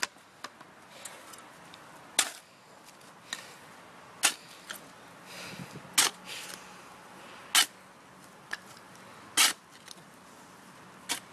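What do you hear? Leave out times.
Spade digging into wet, stony soil.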